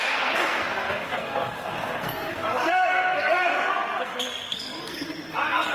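Sports-hall game noise: players' voices calling out and chattering, echoing around a large hall, with brief high squeaks about four and a half to five seconds in, typical of sneakers on the court floor.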